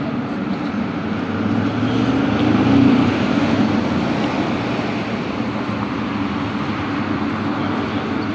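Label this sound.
traffic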